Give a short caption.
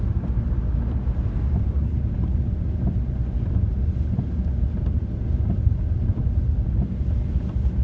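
VW T4 campervan driving on a wet road, heard from inside the cab: a steady low rumble of engine and tyres on wet tarmac.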